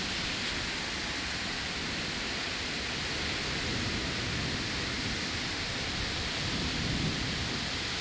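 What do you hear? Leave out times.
Steady rain in a thunderstorm, with wind.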